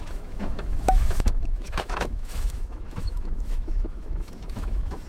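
Wind rumbling on the microphone on an open boat, with two short rushing noises on the water, one at the start and one about two seconds in, and a sharp click with a brief ring about a second in.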